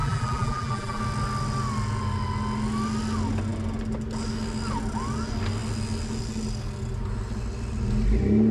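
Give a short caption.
Off-road trucks idling in snow.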